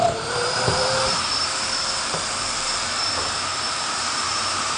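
Power tool motor running steadily with an airy hiss and a faint high whine, its pitch sliding down slightly in the first second and then holding.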